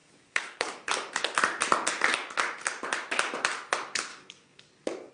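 A small audience applauding, individual claps easy to pick out, starting about half a second in and dying away after about four seconds, with one last clap near the end.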